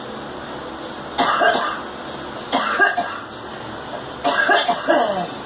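A woman coughing in three short fits, each of several quick hacks, the last fit the longest.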